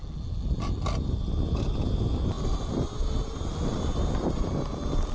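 Electric mini bike with a QS138 motor accelerating hard from low speed. Wind rushes over the camera microphone, rising quickly and then holding loud, with a faint high electric whine above it.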